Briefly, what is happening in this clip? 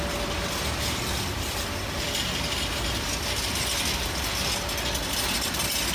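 E.652 "Tigre" electric locomotive running through at the head of a container freight train.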